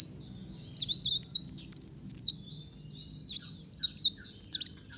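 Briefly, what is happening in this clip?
Cikrak daun (a leaf warbler) singing in a cage.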